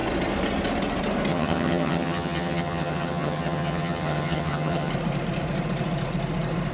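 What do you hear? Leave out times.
Wooden passenger carriages rolling past with a clickety-clack of wheels over rail joints.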